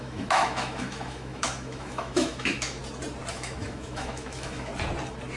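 Scattered sharp clicks and taps from dogs coming through a pet door and walking across a wooden floor, over a faint steady hum.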